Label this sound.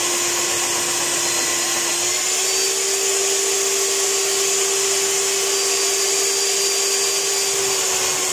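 belt sander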